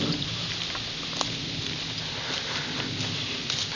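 Footsteps through dry leaf litter on a forest floor: scattered crackles over a steady low rumble of wind on the microphone.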